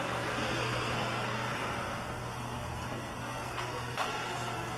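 Electric overhead sectional shop door closing on its opener: a loud, steady motor hum under a noisy clatter, with two clanks about four seconds in.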